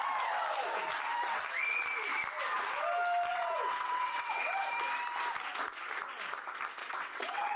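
Concert audience applauding, with many cheers and whoops rising and falling over the clapping.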